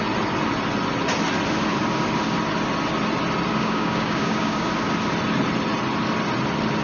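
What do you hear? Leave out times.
Plastic board extrusion line machinery running: a steady drone of motors and fans, with a few constant pitched tones in it.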